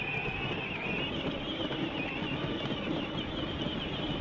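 Kids' electric ride-on John Deere Gator toy driving along a dirt trail with a load of logs: a steady high whine from its electric motors and gearboxes over rough noise from the wheels.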